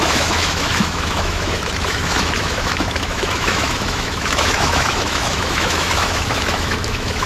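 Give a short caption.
Small harbour waves washing and lapping over shoreline rocks, with wind rumbling on the microphone.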